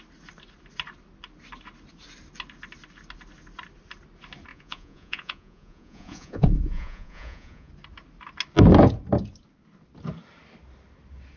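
Rapid, irregular light clicking of a wrench turning the engine oil drain plug out, then two heavy thuds about two seconds apart and a lighter knock near the end.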